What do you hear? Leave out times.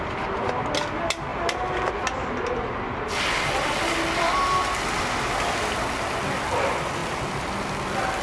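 Metal tongs clicking and scraping against a stainless steel mixing bowl as shredded cabbage is tossed with egg, against a steady street background with voices.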